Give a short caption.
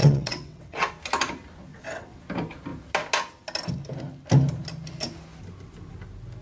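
Small lathe hobbing a gear, the cutter meeting the blank in a run of irregular clicks and knocks over a low hum.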